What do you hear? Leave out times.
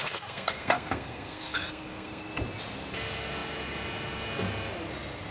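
Metal-working machinery in a stainless-steel bottle factory: a continuous hiss with frequent metal knocks and clanks.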